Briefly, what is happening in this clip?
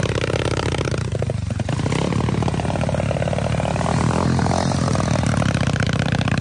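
Pit bike's single-cylinder engine running hard, revving up and falling back several times over.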